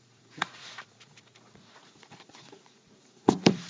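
Handling noise from the recording phone being picked up and tilted: a single sharp knock about half a second in, light rubbing, then a cluster of loud sharp knocks near the end.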